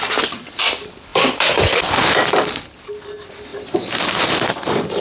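Steel sockets and hand tools clinking and knocking as a socket is swapped and fitted onto a rusty nut, with scattered sharp clicks and a short rasping scrape about three and a half seconds in.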